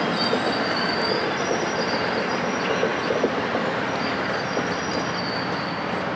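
Amtrak passenger cars rolling past: a steady rumble of steel wheels on rail, with a thin, high-pitched wheel squeal coming and going over it.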